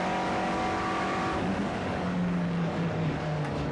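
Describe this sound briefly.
Saab 900 race car's turbocharged four-cylinder engine, heard from inside the cabin, running hard under full throttle.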